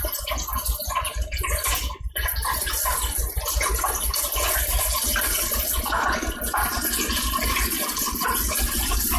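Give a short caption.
Buttermilk-battered chicken deep-frying in hot oil inside a lidded electric deep fryer: a steady sizzle with scattered crackles.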